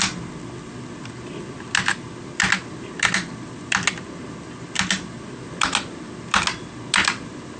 Typing Slow A01
John Gomez Single key presses on a MX Cherry silent
Typing, key, MUS152, slow